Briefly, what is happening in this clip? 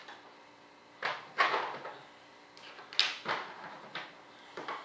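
Small metal bolts and hardware clinking and clattering on a workbench as they are sorted and handled by hand, in irregular clicks and short rattles with a few louder knocks.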